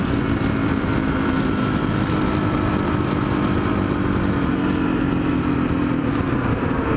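Yamaha XT225 dual-sport's single-cylinder four-stroke engine running steadily at highway cruising speed, heard from on the bike with heavy wind rumble on the microphone. Its note shifts slightly about four and a half seconds in and rises a little near the end.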